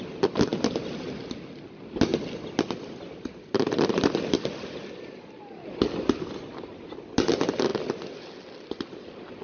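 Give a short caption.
Fireworks display: aerial shells bursting in repeated sharp bangs at irregular intervals, often several in quick succession, with echoing rumble between them.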